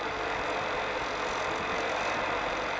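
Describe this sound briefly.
In-flight sound of an RC electric glider picked up by its onboard FPV camera.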